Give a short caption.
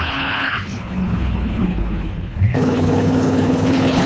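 Drag-racing cars running hard down the strip at full throttle.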